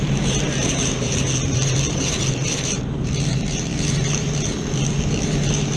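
Boat engine running steadily under way, a low steady hum beneath wind and water rushing past the hull.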